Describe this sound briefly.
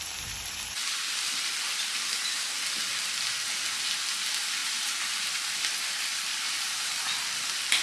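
Large shrimp frying in oil in a pan, a steady sizzle.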